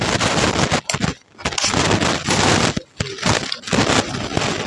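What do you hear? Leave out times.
Close-up crunching of a mouthful of puffed rice (muri) with ghugni being chewed, a dense crackling crunch in long bursts broken by short pauses.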